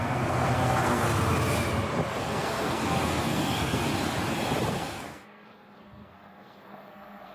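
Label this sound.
train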